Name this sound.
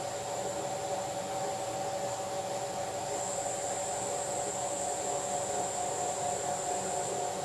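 room tone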